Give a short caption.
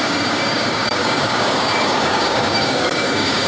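Jet aircraft engines running steadily: an even rushing noise with a thin, steady high whine on top.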